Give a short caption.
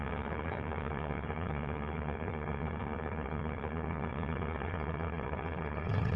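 Tractor diesel engine running steadily while its hydraulics tip a loaded soil trailer.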